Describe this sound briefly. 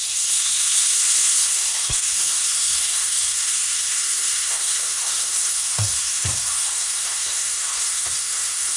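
Dry-aged ribeye steak hitting hot oil in a cast-iron skillet.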